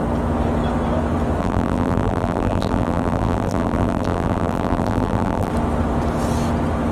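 Steady drone of a ship's machinery: a constant low rumble with an unchanging hum running through it.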